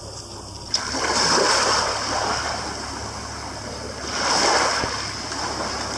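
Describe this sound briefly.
Small waves lapping on a pebble beach.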